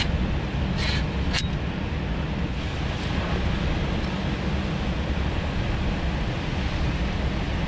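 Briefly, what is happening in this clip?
Steady roar of Pacific surf and wind.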